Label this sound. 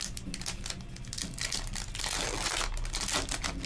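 pack wrapper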